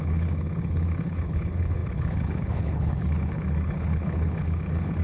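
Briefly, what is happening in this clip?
Motorcycle engine running at low road speed, a steady deep rumble whose pitch shifts now and then as the throttle changes, over a constant rush of road and wind noise.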